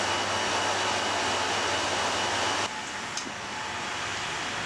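Steady loud rushing noise with a faint high whine and a low hum, a constant air or machine noise; it steps down a little in level about three seconds in.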